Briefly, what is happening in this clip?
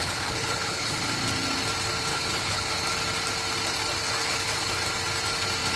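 Electric wood lathe running steadily with a constant hum as it spins a turned wooden bed leg being hand-polished.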